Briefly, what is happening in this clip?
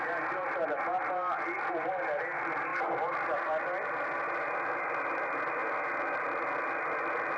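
Shortwave amateur radio receiver tuned to a single-sideband voice signal on the 20-metre band: a steady band of static hiss, sharply limited in pitch by the receiver's narrow filter.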